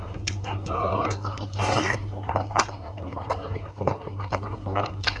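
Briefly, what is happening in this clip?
Close-up chewing and biting sounds of a person eating chicken liver curry and rice with the hands, a dense run of short wet clicks and smacks, over a steady low hum.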